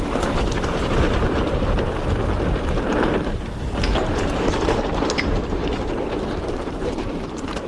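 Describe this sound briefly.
Wind buffeting the camera microphone and tyres rumbling over a dirt trail as a mountain bike is ridden downhill, with rattling clicks from the bike over rough ground.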